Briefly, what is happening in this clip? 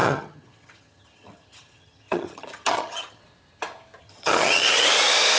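A few sharp knocks of wooden boards being handled and set against a miter saw's fence.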